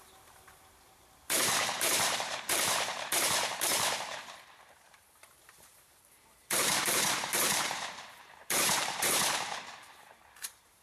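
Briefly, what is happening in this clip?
Gunshots from a long gun fired in quick strings of several shots each.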